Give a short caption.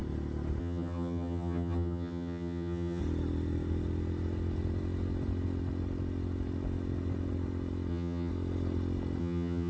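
GPX FSE 250E dual-sport motorcycle's single-cylinder engine running under way.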